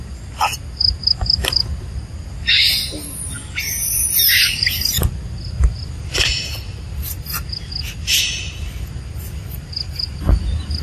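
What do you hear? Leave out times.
Insects chirping in short high-pitched groups of three or four, repeated several times. Scattered sharp clicks and brief rustling noises come over them.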